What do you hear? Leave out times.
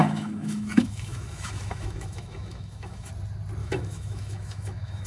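Small clicks and rustles of gloved hands handling wires and terminals on a generator's alternator.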